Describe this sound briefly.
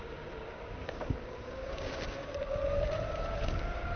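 Electric mountainboard's dual rear motors whining as the board accelerates.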